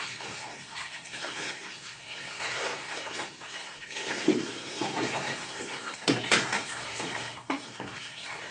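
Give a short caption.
Water running from a tap into a steel sink as dishes are washed under it, with a few sharp knocks of crockery against the sink.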